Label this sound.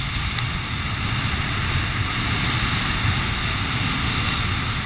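wind noise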